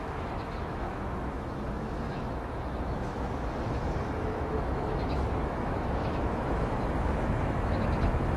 Berlin: Vermessungspunkt Friedelstraße / Maybachufer - Klangvermessung Kreuzkölln ::: 23.01.2012 ::: 11:09
23 January, ~11:00